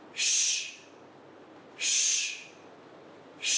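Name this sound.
exhalation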